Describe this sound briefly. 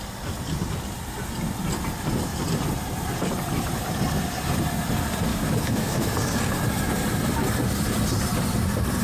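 LMS Stanier 8F 2-8-0 steam locomotive passing at low speed: a low rumble with clanks and knocks from its wheels and running gear, growing steadily louder as it draws level.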